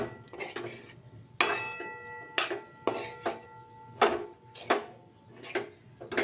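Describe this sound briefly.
Metal spoon scraping and knocking against a metal kadai as dry, crumbly semolina is stirred, the pan ringing briefly after some strokes.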